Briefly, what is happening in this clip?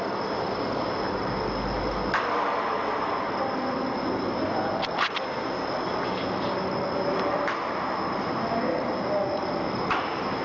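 Automatic laminating machine running: a steady mechanical noise with a thin high whine held throughout and an occasional sharp click.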